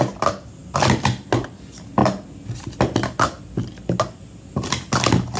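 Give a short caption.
Green Speed Stacks plastic sport-stacking cups clattering as they are rapidly stacked up and down on a mat.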